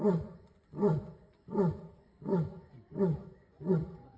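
Asiatic (Indian) lion roaring: a steady run of short, deep grunting roars about one every three-quarters of a second, each falling in pitch, about eight in all.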